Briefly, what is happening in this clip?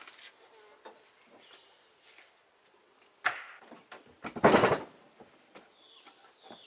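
Wood being struck with a hand tool.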